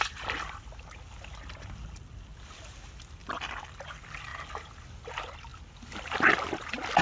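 Hands scooping and groping through shallow muddy water, with small intermittent splashes and squelches that grow louder near the end, and one sharp slap about seven seconds in that is the loudest sound.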